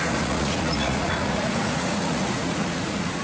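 Steady rush of water as the wave from a ship's sideways launch surges up the canal bank and across the road.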